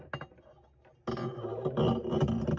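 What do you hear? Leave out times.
Plumbing fittings under a sink being hand-tightened and handled: a run of light metallic clicks and clinks, with a faint steady hum underneath.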